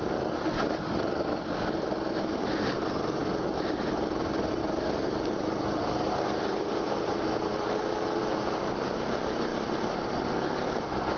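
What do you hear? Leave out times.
Go-kart's motor running under way around the track: a steady drone with a faintly wavering pitch, heard from the onboard camera.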